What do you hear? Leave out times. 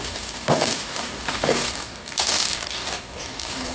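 Plastic zip-top bags crinkling and rustling as they are handled.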